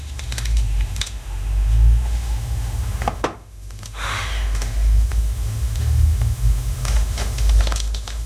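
Scattered clicks and knocks of glassware and household handling over a low steady hum, with a short pour of drink into a glass about three and a half seconds in.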